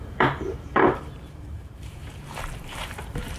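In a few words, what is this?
hand mixing food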